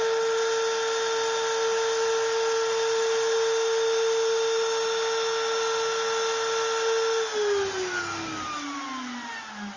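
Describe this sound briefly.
High-speed milling spindle on a DIY CNC lathe running at a steady high whine with a hiss underneath.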